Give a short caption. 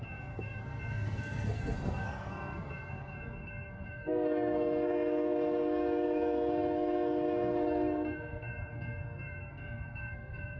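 Union Pacific diesel locomotive's air horn sounding two long chords for the grade crossing.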